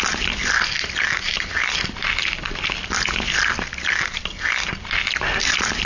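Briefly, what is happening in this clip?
Close-up biting and chewing of crunchy seasoned fried fillets: a dense, irregular run of crackles and crunches.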